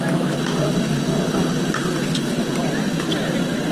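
Outdoor background murmur of distant voices, with one sharp pop about two seconds in, like a pickleball paddle striking the ball on a nearby court, and a few fainter pops.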